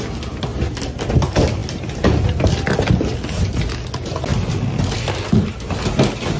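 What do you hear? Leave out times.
Wheeled suitcases being rolled and handled, with a steady low rumble from the wheels and irregular knocks and bumps as the luggage is pulled through a doorway and along a carpeted corridor.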